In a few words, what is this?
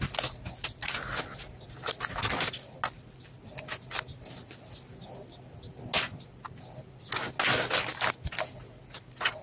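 knife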